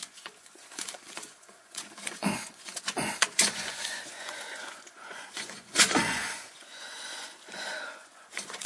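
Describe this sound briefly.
Irregular handling noises: scattered clicks, knocks and rustles as cords and a small high-water alarm sensor are moved against the plastic pipes of a sump pit.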